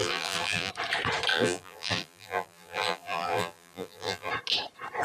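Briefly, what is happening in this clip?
Wet chewing and lip smacking of a mouthful of beef paya curry and roti, eaten by hand, heard as a run of irregular short smacks and clicks.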